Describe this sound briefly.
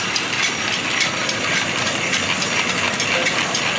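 Belt-driven pillar drill press running steadily while its twist drill bores through a steel bar.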